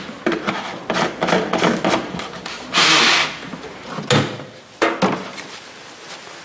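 Handling of the rinsing device's plastic separator tank and canister: a run of light clicks and knocks, a short hiss about three seconds in, and a sharp click just after four seconds.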